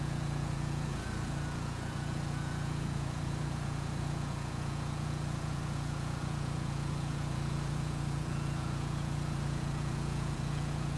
Tallinn, Oismae - motor pump
tallinn, oismae, man has trouble to activate a pump in order to empty a chemical toilet
Tallinn, Estonia